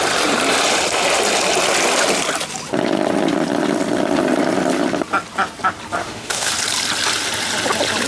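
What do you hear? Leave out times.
Water poured from a bucket into a plastic basin in four long pours, the last one deeper in tone. A short call from the farmyard fowl comes between the third and fourth pours.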